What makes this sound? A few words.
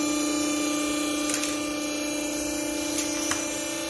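hydraulic baler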